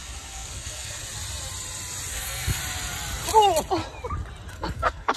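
A steady rushing hiss grows louder as a rider speeds down a zip line. Then comes a sudden thump as the rider falls onto the path, followed by cries and shouts.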